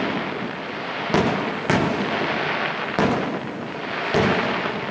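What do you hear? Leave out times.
Aerial firework shells bursting in quick succession, each a sharp bang with a long echoing rumble.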